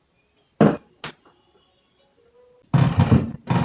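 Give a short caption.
A single sharp knock, a lighter click just after.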